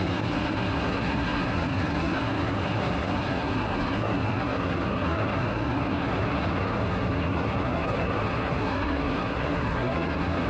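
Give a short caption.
Freight cars of a long manifest train rolling past: steel wheels on the rails making a steady, unbroken rolling noise.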